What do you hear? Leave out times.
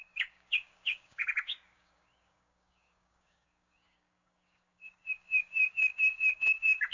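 Chukar partridge calling in three bouts of rapid, repeated sharp 'chuk' notes.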